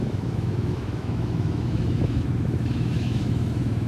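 A steady low engine hum runs throughout. Just past the middle there is a brief soft rubbing as a hand smooths a graphic decal onto the dirt bike's plastic shroud.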